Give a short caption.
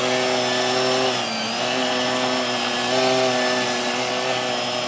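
Electric motor and propeller of a radio-controlled 3D foam plane hovering nose-up (prop-hanging), running with a steady whine. The pitch dips briefly and climbs back several times as the throttle is worked to hold the hover.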